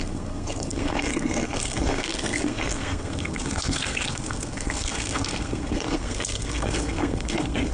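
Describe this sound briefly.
Close-miked pizza eating: biting, wet mouth clicks, chewing and crust crunching.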